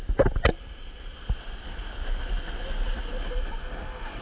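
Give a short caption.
Wind and rushing water buffeting an action camera's microphone on a surfboard riding a wave, with spray splashing over it.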